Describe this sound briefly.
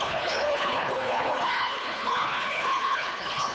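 Basketball bouncing on a hardwood gym floor during play, with overlapping voices echoing around the gymnasium.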